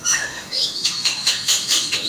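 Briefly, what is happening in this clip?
Common myna calling.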